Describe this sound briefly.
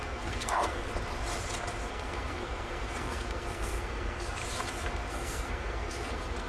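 Pages of a softcover book being turned and handled: several short paper rustles.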